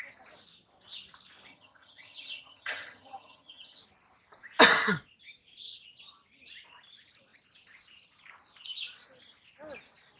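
Small birds chirping faintly at intervals, with one loud, short cough from a person about four and a half seconds in.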